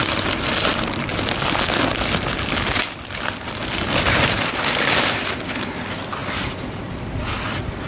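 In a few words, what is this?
plastic bag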